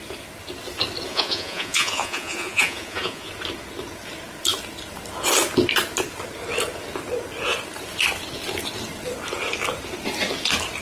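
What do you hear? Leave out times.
Close-miked chewing of pork pepper soup and garri fufu eaten by hand: irregular wet mouth smacks and clicks, a few of them sharply louder.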